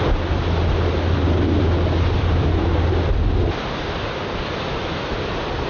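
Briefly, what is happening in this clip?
Surf from typhoon swell breaking and washing on a sandy beach, a steady rush of waves.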